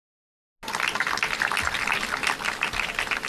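Silence for about a second, then an audience clapping: a dense, irregular patter of hand claps.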